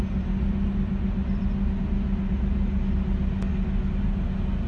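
Tugboat's diesel engines running steadily as it pushes its bow against a container ship's hull: a loud, even low drone with a steady hum.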